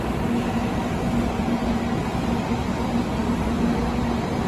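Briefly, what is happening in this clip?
N700-series Shinkansen train running slowly along the station tracks.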